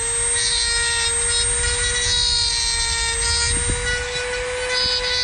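Dremel rotary tool running at high speed with a steady whine, its bit grinding plastic off the rim of a hard-hat ear muff cup in a series of short scraping passes.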